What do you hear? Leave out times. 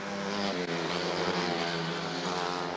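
Several quarter midget race cars' small single-cylinder engines buzzing at high revs, overlapping.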